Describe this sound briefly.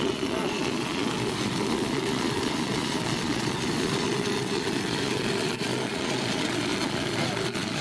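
Construction machinery engines running steadily.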